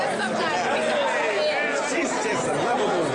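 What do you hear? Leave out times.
Crowd chatter: many voices talking over one another at once, steady and loud throughout.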